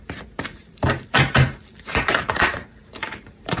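A deck of tarot cards being shuffled by hand: an irregular run of sharp card snaps and flicks, loudest from about a second in.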